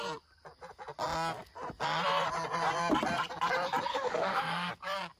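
Domestic geese (grey Toulouse and a white Chinese goose) honking as they crowd a feed bowl, several calls overlapping. The calls are loudest in the middle and die away near the end.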